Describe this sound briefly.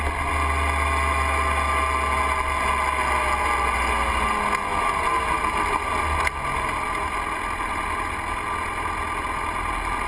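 Motorcycle engine and wind rumble heard from on board while riding.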